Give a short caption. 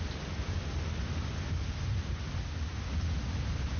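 Typhoon wind: a loud, steady rush of storm wind with a deep rumble beneath it, holding at much the same strength throughout.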